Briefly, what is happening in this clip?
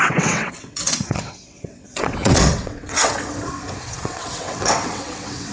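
Irregular knocks and bumps with rustling handling noise.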